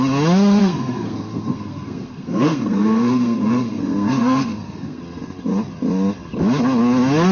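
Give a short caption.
A 2002 Suzuki RM125 with an Eric Gorr 144 big-bore kit: its single-cylinder two-stroke engine and exhaust, heard from the rider's helmet.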